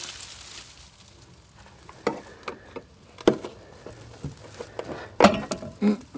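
Dry weeds rustling and crackling against the side of a minivan, then a few sharp metallic clicks and knocks as a screwdriver pries the fuel filler door open.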